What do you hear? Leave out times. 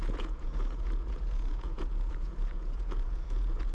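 Road bicycle rolling over cobblestones: the tyres and frame rattle in a dense, irregular clatter over a steady low rumble.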